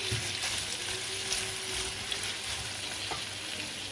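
Shredded cabbage and onions sizzling gently in olive oil in a large aluminium frying pan, being sautéed until the cabbage wilts and shrinks, with a wooden spatula stirring through them at the start.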